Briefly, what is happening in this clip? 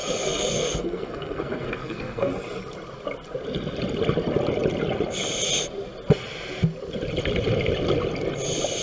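Scuba regulator breathing underwater.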